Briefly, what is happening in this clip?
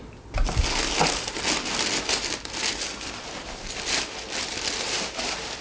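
Tissue paper crinkling and rustling as hands dig through a shoebox and pull out a wrapped sneaker, a dense crackle of many small crisp clicks.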